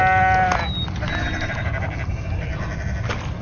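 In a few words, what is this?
animal call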